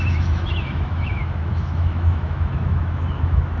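Birds chirping, a few short curved notes in the first second and a half, over a steady low background rumble.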